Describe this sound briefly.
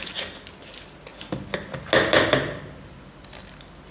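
Metal spoon stirring and scraping thick besan batter in a plastic bowl, with small clicks of the spoon against the bowl.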